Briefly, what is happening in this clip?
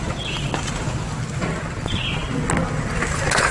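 Hands pulling weeds from the soil of a potted plant.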